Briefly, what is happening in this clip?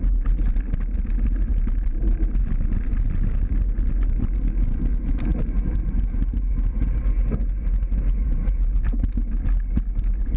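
Loud, steady low rumble, as of wind buffeting a camera microphone on the move, with scattered small clicks and rattles.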